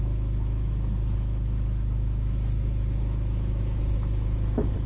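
An engine idling steadily with a low, even drone, and one sharp knock near the end.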